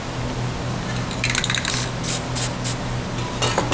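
Spray paint can being shaken: a run of quick sharp clicks from the mixing ball, then a few spaced clicks and another short rattle near the end, over a low steady hum.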